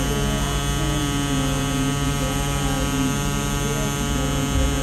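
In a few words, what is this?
tattoo machine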